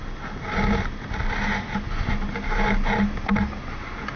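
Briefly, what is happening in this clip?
Handling noise from clothing and a plastic measuring cup: a run of irregular rustles and scrapes.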